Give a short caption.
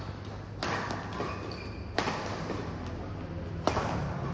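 Badminton rackets striking a shuttlecock in a doubles rally.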